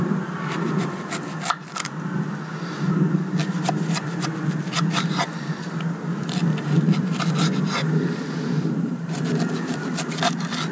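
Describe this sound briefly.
Kitchen knife cutting and chopping vegetables on a wooden cutting board: clusters of quick, sharp taps of the blade on the board.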